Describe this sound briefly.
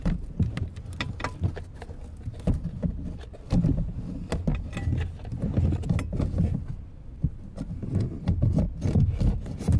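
Irregular clicks, knocks and scrapes from parts being handled under a car's dashboard while a cabin blower fan is fitted into its housing.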